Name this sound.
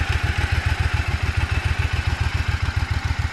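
motorcycle engine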